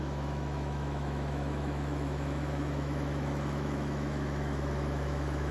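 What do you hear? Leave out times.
Kubota L3240 compact tractor's four-cylinder diesel engine running steadily as the tractor is driven about.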